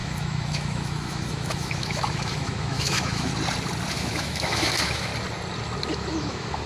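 Water splashing and dripping as a wet cast net is hauled up out of shallow river water, with a couple of louder splashes about two and a half and four and a half seconds in, over a steady low hum.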